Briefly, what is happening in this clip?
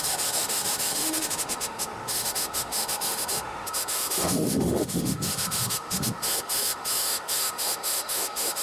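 Aerosol spray can hissing in many short bursts as its nozzle is pressed on and off.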